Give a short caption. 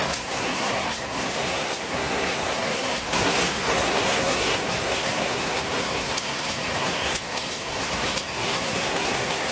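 Circular sawmill driven by a 1917 Case steam engine, running: a dense, steady clatter and rush from the saw blade and log carriage, with frequent sharp knocks.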